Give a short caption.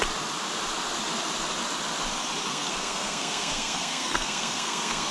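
Steady rush of a small creek waterfall running over shale ledges.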